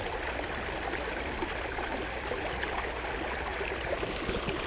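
Creek water running steadily over a small rocky waterfall.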